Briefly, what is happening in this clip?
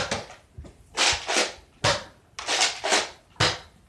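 Spring-powered Nerf dart blasters being primed and fired over and over, each shot a sharp snap with a short puff of air, about ten in quick succession.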